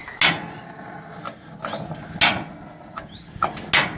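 Gas grill being lit: three sharp clicks from the burner control knobs' ignition, about two seconds and then a second and a half apart.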